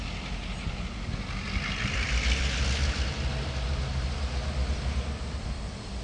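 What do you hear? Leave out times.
CN GP9RM diesel locomotives rumbling in the distance as they pull a slow freight toward the listener.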